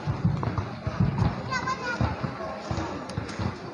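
Indistinct background voices of people in the park, with a high-pitched voice calling out about two seconds in, over irregular low thuds.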